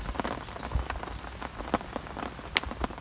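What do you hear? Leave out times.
Rain falling on leaves and ground, with the patter of single drops.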